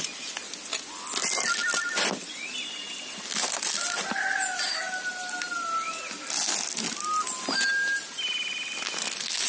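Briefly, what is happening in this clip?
A large serrated blade crunches down through a pizza's crisp baked crust and knocks on the wooden board beneath, in a string of separate cuts. Small birds chirp and whistle in the background throughout.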